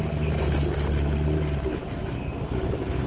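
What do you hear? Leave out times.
Diesel dump truck engines running.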